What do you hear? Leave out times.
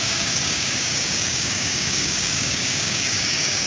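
Heavy rain falling in a steady hiss, mixed with the hiss of traffic driving along a wet, waterlogged road.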